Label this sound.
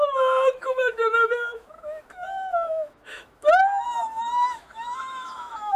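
woman's voice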